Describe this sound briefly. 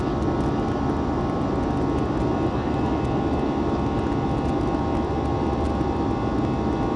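Steady cabin noise of an Airbus A320-family airliner climbing after takeoff: the drone of its jet engines and rushing air.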